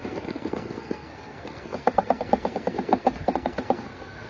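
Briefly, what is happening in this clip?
Axial SCX6 1/6-scale RC rock crawler working its way up rock, its tyres and drivetrain scraping and clicking.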